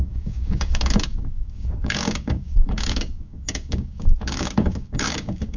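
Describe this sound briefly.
Hand socket ratchet clicking in repeated runs as it turns a 10 mm bolt out from the underside of a car.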